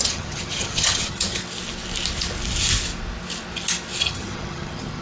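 A tea bag's wrapper being torn open and unwrapped by hand: scattered short crinkles, rustles and small clicks, the sharpest about a second in, near three seconds and near four seconds.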